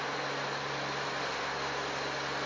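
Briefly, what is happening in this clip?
A JR Central HC85 series hybrid diesel train pulling out of the station and moving away.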